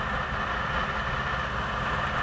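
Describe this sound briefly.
Diesel locomotive idling steadily.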